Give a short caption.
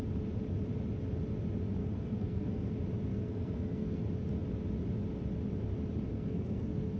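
Steady cabin noise of an airliner in flight: a constant low rumble with a faint steady hum above it, and a few faint clicks.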